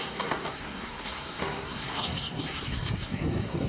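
Pack of radio-controlled short-course trucks racing, their motors giving high whines that rise and fall in pitch over a steady noise of tyres on the track.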